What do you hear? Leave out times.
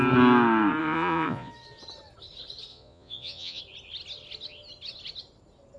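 Cattle mooing in loud runs of calls.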